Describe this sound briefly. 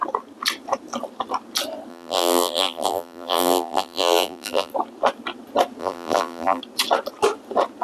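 A person eating noodles close to the microphone: wet chewing and lip smacks all through.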